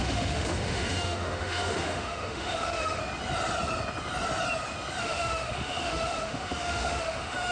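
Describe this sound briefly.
Amtrak passenger train of bilevel Superliner cars passing close by at speed.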